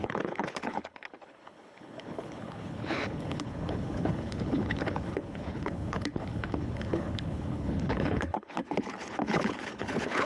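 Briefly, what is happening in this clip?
Riding noise of a bicycle on a rough forest track.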